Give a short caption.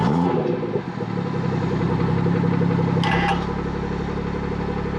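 BMW 340i turbocharged straight-six idling during cold-start warmup, heard at the exhaust from under the car.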